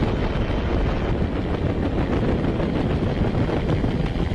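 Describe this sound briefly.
Steady rumbling roar of wind buffeting the microphone, with no single distinct event.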